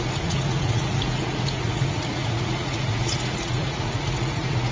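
Pieces of maida dough deep-frying in hot oil: a steady sizzle with scattered small crackles.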